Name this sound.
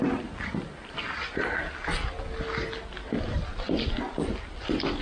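footsteps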